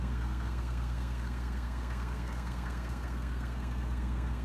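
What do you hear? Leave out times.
Soft-serve ice cream truck idling, a steady low engine hum.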